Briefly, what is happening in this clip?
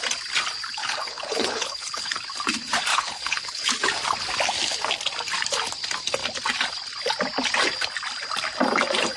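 Water sloshing and splashing in a gold pan as it is swirled and dipped in shallow muddy water, with short knocks from gravel and the pan.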